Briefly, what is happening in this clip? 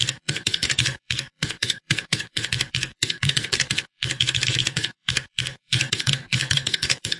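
Computer keyboard being typed on in quick, irregular runs of key clicks, broken now and then by short pauses.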